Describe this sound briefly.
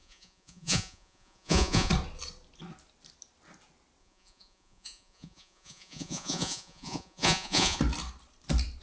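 A kitchen knife chopping through a striped beakfish's head on a cutting board as the head is split in half: irregular heavy thunks and bone cracks, some in quick clusters, with small knocks and clicks of the knife and fish between them.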